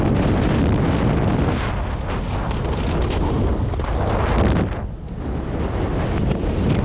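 Loud wind buffeting the camera microphone, a dense rumbling noise that dips briefly about four and a half seconds in.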